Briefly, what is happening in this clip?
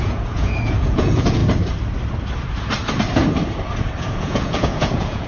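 Carriages of a 750 mm narrow-gauge passenger train running, heard from on board: a steady rumble of the wheels with the clickety-clack of rail joints.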